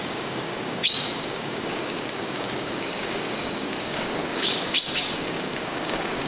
Reinhardswald, Rundweg Nr 6, Schneiders Baum, Zapfen knacken in der Sonne
Reinhardswald, Rundweg Nr 6 von Schneiders Baum, Zapfen knacken in der Sonne, fir cones crackling in the sun
gemeindefreies Gebiet, Germany, 2 October 2011